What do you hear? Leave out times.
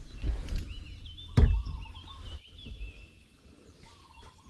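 Knocks and rustling as a plastic ice cooler is opened and rummaged in.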